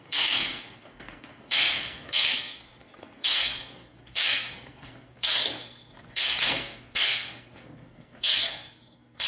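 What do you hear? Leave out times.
Practice longswords clashing blade on blade in paired drills.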